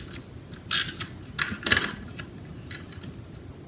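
Cardstock being handled and slid into place on a card front: a few faint, short paper rustles and clicks.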